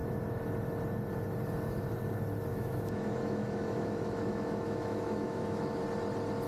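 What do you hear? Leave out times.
Light single-engine aircraft's piston engine and propeller running steadily at takeoff power, heard from inside the cockpit. It is a constant, even engine note with a strong hum.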